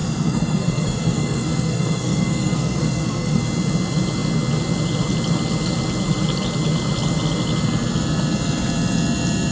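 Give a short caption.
Small liquid-circulation pump running steadily, water streaming and bubbling through the tank, with several faint, steady high-pitched whines over the flow.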